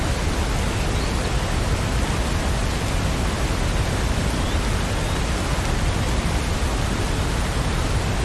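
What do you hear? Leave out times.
Steady rain: a dense, even hiss with a strong low rumble beneath it, and no separate drops or thunderclaps standing out.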